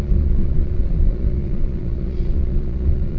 Tze-Chiang Limited Express, to Tainan station
North District, Tainan City, Taiwan, 3 September 2014